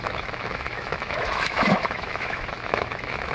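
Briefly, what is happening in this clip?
Steady pattering and splashing of shallow muddy water, with a few louder splashes, as hands grope through it.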